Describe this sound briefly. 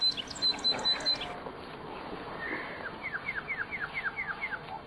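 Young emus peeping and whistling: a held high whistle and a quick run of short peeps.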